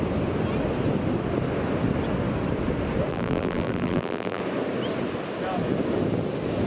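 Ocean surf breaking and washing up a sand beach, with strong wind buffeting the camera microphone in a deep rumble. The wind rumble eases briefly a little past the middle, then returns.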